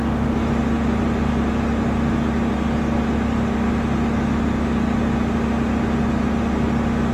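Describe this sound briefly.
Rear-loader garbage compactor truck's diesel engine running while the truck stands, a steady drone with a humming tone.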